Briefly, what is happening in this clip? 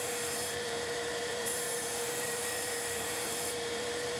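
Wood lathe running with a steady motor whine while a turning gouge cuts into the spinning spindle blank.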